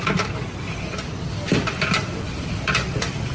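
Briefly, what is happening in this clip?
A metal ladle or spoon clinking and scraping against a cooking pot, in irregular sharp knocks about a dozen times, over a steady low background hum.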